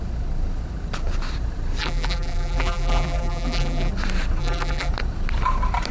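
Clicks and scrapes of a handheld camera being handled and carried, over a steady low rumble. The clicks come thicker and louder in the last two seconds.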